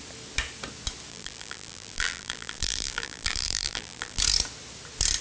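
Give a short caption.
Ratcheting torque wrench clicking in short bursts as the oil screen cover nuts are run down and torqued to 60 inch-pounds.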